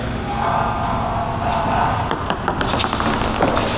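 Ping-pong ball rolling along a skatepark grind rail with a steady rolling sound, then clicking in about five quick light bounces a little over two seconds in.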